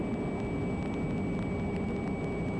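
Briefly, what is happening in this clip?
Aircraft engine running steadily, heard from on board: a loud, constant drone with a high whine held at one pitch.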